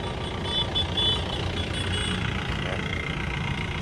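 Mahindra Bolero SLX's diesel engine idling steadily, a low even rumble.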